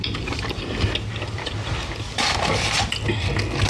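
Soft chewing of green beans, then about two and a half seconds in, a short stretch of rustling and crackling as fried chicken is handled in a paper-lined foam takeout box.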